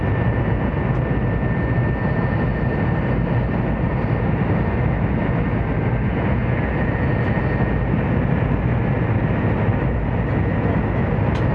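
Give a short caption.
Steady running noise inside the passenger cabin of a Taiwan High Speed Rail 700T train at speed: an even low rumble and rush.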